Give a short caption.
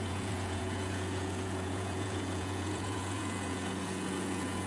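Bobcat MT85 mini track loader's Kubota diesel engine running steadily while the machine is worked and driven on its rubber tracks.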